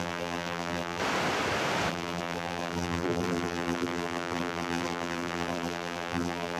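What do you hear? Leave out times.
Fast-flowing river running high and rushing over rapids: a steady noise of churning water, swelling slightly now and then.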